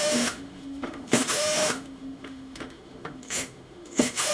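Cordless drill-driver with a Phillips bit whirring in three short bursts, each about half a second, as it backs out the three screws joining the gearbox to the motor of an electric golf buggy.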